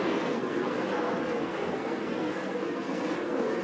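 410 sprint car V8 engines running hard around the dirt oval, the engine note wavering up and down as the cars go through the turns.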